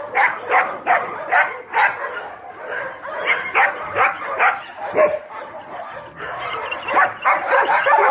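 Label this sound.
dog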